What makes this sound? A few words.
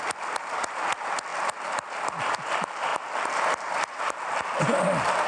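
applause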